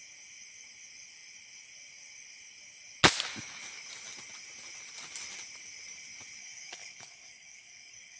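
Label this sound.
airgun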